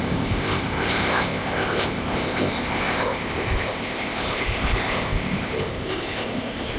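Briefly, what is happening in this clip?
Container wagons of a long freight train rolling past close by: a steady loud rumble of wheels on rail, with repeated clickety-clack as the wheels run over rail joints.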